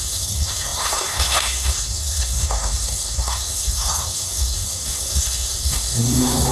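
Shallow river water trickling, with faint small splashes and one sharp click about one and a half seconds in. A man's voice sounds briefly near the end.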